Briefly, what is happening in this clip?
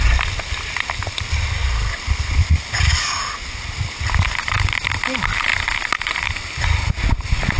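Waterfall spray and falling water splashing around and onto a body-worn camera, with rumbling buffets on the microphone and many short knocks and scrapes as the rappeller moves over wet rock on the rope.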